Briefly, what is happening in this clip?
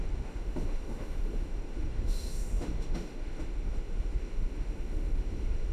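Pafawag EN57 electric multiple unit running at speed, heard from an open window beside the train: a steady rumble of wheels on rail.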